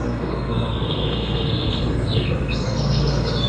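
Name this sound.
bird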